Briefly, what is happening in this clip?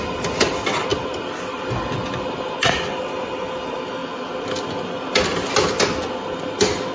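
Home server rack equipment running with a steady hum and a constant faint tone. Sharp clicks and taps cut in over it.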